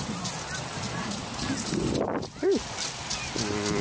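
Geese honking: two short, loud calls a little over two seconds in, the second a brief arched note, over steady wind noise.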